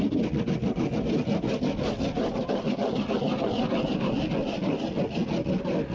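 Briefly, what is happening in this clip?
A bar of surf wax rubbed fast back and forth over a surfboard deck, a loud scraping rub.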